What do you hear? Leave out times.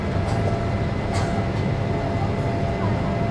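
Steady engine and airflow rumble of a Boeing 787 Dreamliner in its climb after takeoff, heard from inside the passenger cabin.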